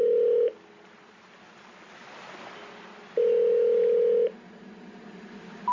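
Telephone line tones heard as through a handset: a steady low ringing tone sounds for about a second, twice, a few seconds apart, with faint hiss between. Near the end come three short beeps rising in pitch, the special information tone that comes before a 'number not in service' recording.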